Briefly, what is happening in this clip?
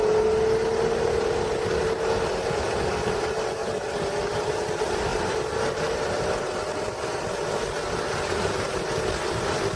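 1996 Acura NSX's mid-mounted 3.0-litre V6, heard from inside the cabin on a track lap, running under throttle.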